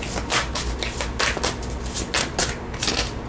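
A deck of tarot cards being shuffled by hand: a run of short, crisp, irregular card flicks and snaps.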